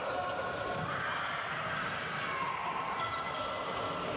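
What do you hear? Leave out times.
Indoor handball game: a handball bouncing on the wooden court with scattered knocks, under players' and coaches' shouted calls in a large sports hall.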